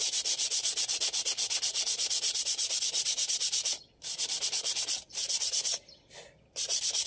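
Sandpaper rubbed quickly back and forth by hand across a car brake pad, a dry rasping scrape of several short strokes a second. It stops briefly twice, then pauses for about a second near the end before a last run of strokes.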